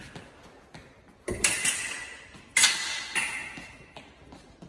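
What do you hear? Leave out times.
Steel foil blades clashing.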